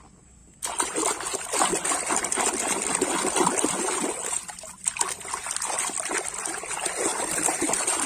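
Water splashing and sloshing in a plastic tub as a hand swishes plastic toy animals through it, starting about half a second in, with a brief pause in the middle and softer near the end.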